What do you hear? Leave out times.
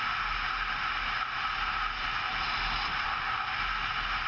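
Steady rush of wind and road noise at riding speed, heard from a camera mounted on top of a motorcyclist's helmet.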